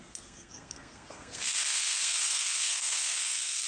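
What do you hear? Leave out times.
Water splashed onto a very hot steel griddle plate over a wood fire, flashing into steam with a loud hiss and sizzle.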